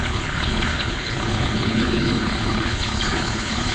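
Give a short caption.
Steady wind rumble on the microphone.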